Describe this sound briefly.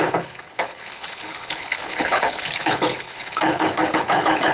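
Hot oil in a deep fryer sizzling and crackling.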